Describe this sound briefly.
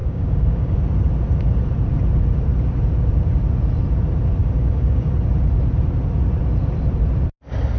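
Steady low rumble of a semi-truck's diesel engine and road noise heard inside the cab.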